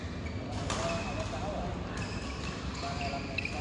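Badminton rally on an indoor court: sharp racket strikes on the shuttlecock, a second or so apart, with short squeaks of shoes on the court floor, over a steady low hum and voices in the hall.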